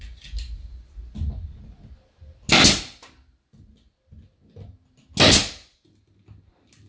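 Pneumatic nail gun on an air hose firing three times, about two and a half seconds apart, the last right at the end. Each shot is a sharp crack that fades quickly, with faint handling and shuffling noises between shots.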